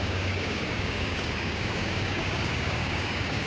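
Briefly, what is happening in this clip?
Heavy rain pouring down steadily onto the ground and standing water, an even, unbroken hiss.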